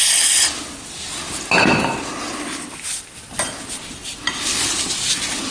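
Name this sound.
aerosol spray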